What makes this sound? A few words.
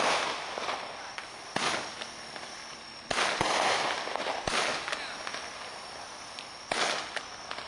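fireworks cake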